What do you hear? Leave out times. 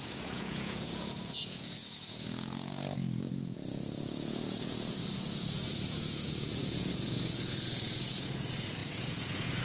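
Road traffic running past on a busy street.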